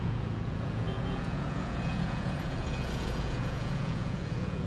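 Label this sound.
traffic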